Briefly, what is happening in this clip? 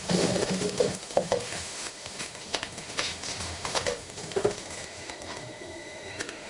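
Metal spatula scraping and clanking against a wok while battered pieces fry in shallow oil with a sizzle.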